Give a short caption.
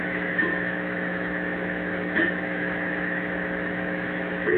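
Steady electrical hum at several fixed pitches over a low hiss, with a few faint short clicks.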